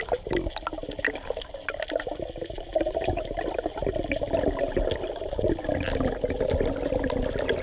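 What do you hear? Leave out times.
Water churning and bubbling, muffled as heard by a camera underwater, with scattered clicks and knocks throughout.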